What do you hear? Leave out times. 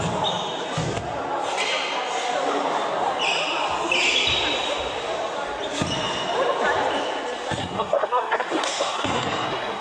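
Irregular thuds of feet and bodies landing and stamping on a training-hall floor, with voices in the background, all echoing in a large room.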